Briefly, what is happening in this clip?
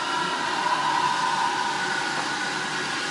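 Shay geared steam locomotive hissing steadily as steam leaks around its cylinders and running gear.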